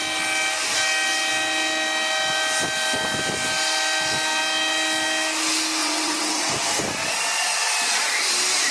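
Several ship horns sound together in a held chord, with a lower horn carrying on a little longer, over a loud rushing noise of water and crowd as a ship slides down the slipway at its launch, the horns saluting it. About eight and a half seconds in it cuts to a much quieter sound of wind and water.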